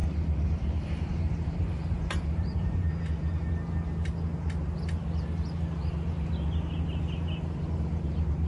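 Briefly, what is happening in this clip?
Steady, unbroken low outdoor rumble, with a few faint, brief chirps and clicks above it.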